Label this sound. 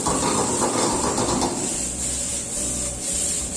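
wok stirring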